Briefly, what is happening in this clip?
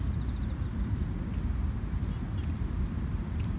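Steady night-time outdoor background: a low rumble, with a faint continuous high-pitched insect drone over it.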